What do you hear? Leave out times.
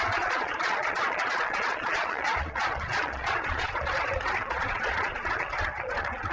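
Audience applauding, a dense patter of many hands clapping.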